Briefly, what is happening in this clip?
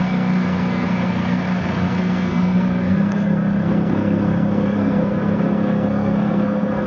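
Motorboat engine running steadily, heard from aboard.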